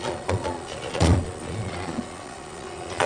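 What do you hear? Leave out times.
Electric side-loading garbage truck at work: a steady whine from its drive and the automated arm's hydraulics, with loud clunks and knocks as wheelie bins are lifted, emptied into the hopper and set down.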